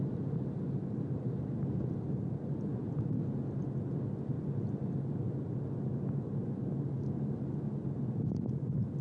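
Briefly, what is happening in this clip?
Steady low rumble of a car's engine and tyres heard from inside the cabin while driving, with a faint hum.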